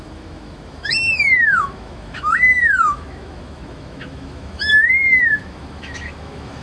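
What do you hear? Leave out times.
Black-throated laughingthrush singing.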